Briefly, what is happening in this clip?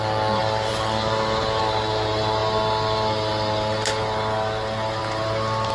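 A steady low hum made of several even tones.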